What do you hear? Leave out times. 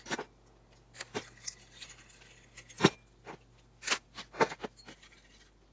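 Metal parts of brass table lamps being handled and taken apart by hand: irregular light clinks, clanks and scrapes.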